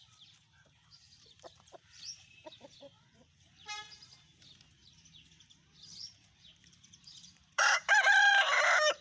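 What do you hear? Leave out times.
White Aseel rooster calling.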